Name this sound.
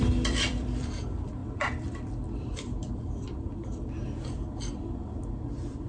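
chopsticks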